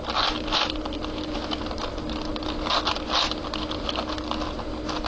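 Eastsheen 4x4x4 puzzle cube being turned by hand: its plastic layers click and clack through a run of quick turns, with a few louder clacks, two near the start and two past the middle.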